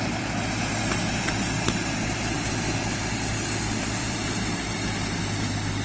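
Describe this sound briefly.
Compact tractor engine running steadily as it pulls a rear-mounted mower across the field, a constant low hum.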